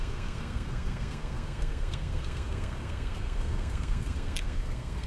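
Wind buffeting an action-camera microphone: a gusty low rumble with crackling noise, with a few faint clicks.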